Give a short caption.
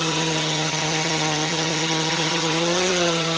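Farmertec Holzfforma G660 two-stroke chainsaw with a 36-inch bar cutting at full throttle through a big, dry hardwood log, its engine pitch held down by the load and dipping and recovering as the chain bites.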